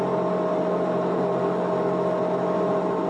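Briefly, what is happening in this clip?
A steady mechanical hum made of several constant tones, with no change in pitch or level.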